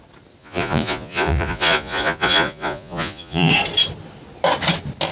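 Hand tools and metal engine parts clinking and knocking during hand work on a stripped engine block. It is a string of irregular light clicks and taps, with a brief high metallic ring twice near the middle.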